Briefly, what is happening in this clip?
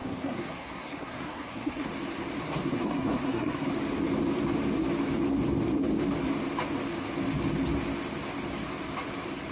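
Steady rain during a thunderstorm, with two long rolls of thunder.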